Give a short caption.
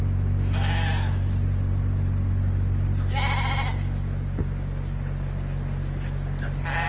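Lambs bleating.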